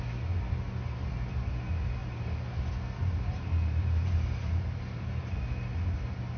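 A steady low rumble that swells a little about three and a half seconds in.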